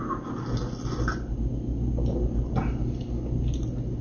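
A faint sip of hot chocolate from a mug in the first second or so, followed by a few faint clicks.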